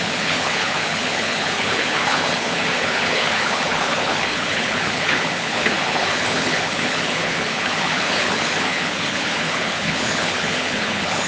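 Numatic Henry 160 tub vacuum cleaner running steadily while its floor tool is pushed over carpet, with a couple of light knocks about halfway through.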